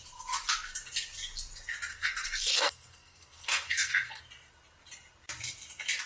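Raw eggs being cracked and dropped onto cooked elbow macaroni and shredded cheese: faint crackly bursts of shell breaking and wet squishing, the sharpest crack about two and a half seconds in.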